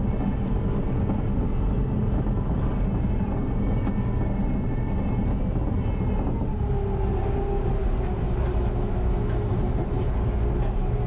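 Bobcat T650 compact track loader's diesel engine running steadily, heard from inside the cab while the machine drives with a loaded bucket of stone. A whining tone over the engine shifts to a different, steadier pitch about halfway through.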